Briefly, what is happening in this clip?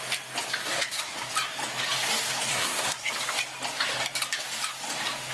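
Pneumatic micro switch automatic assembly machine running: rapid, irregular metallic clicking and clinking over a steady low hum.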